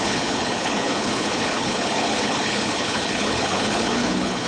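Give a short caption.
Cessna 172's piston engine and propeller heard from inside the cabin on a landing approach.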